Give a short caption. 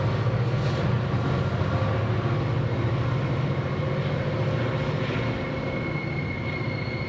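Streamliner diesel locomotives hauling a freight train up the grade.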